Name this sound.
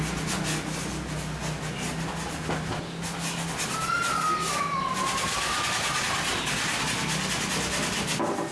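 paintbrush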